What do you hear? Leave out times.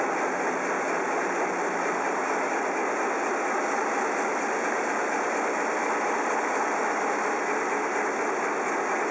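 Large marine diesel engines running in a ship's engine room: a loud, steady mechanical din that does not change.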